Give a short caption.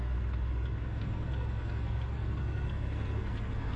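Steady low rumble of a vehicle driving along a highway: engine and tyre noise, with no sudden events.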